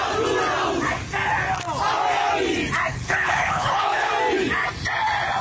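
A crowd of marching protesters shouting slogans together, many voices loud and continuous.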